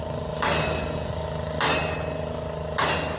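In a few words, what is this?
pile driver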